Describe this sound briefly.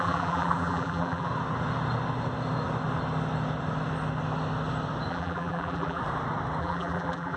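Steady low industrial hum from a sawmill's cyclone dust collector, with two low tones held unchanging throughout.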